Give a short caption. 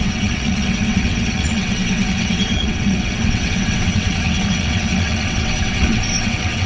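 Race car engine running at a fairly steady pitch, heard from inside the cockpit.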